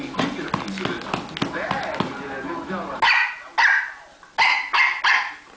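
Bichon Frise play-barking: five loud, sharp barks in quick succession, starting about halfway through. Before the barks, voices from a background broadcast with a few small clicks.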